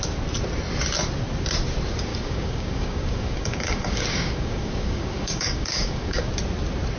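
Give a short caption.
Irregular light metallic clicks and ticks from a short hook lock pick working the pins inside a brass American padlock's pin-tumbler cylinder, with a tension wrench in the keyway.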